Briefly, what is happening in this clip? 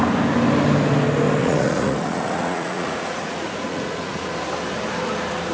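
Renntech-tuned Mercedes E55 AMG's supercharged V8 revving and accelerating hard in several separate passes, its pitch climbing as it pulls away and falling off between runs.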